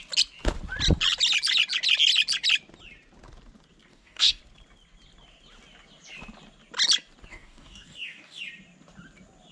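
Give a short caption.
Birds at a feeding table, mynas among them: repeated bouts of harsh chattering calls.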